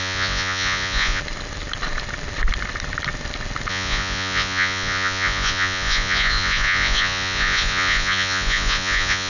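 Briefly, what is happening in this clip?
Motorcycle riding on a wet road in the rain: a steady low rumble of engine and tyres, with many small sharp ticks of raindrops striking the camera.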